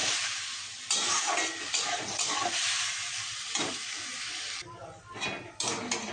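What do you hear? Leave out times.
Soaked mung dal sizzling as it fries in hot oil in a metal kadai, stirred with a spatula that scrapes the pan in repeated strokes.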